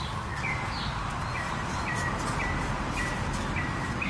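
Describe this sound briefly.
Small birds chirping outdoors, a long string of short high notes with a few quick trills, over a steady low background rumble. A few light clicks come from the headlight being handled.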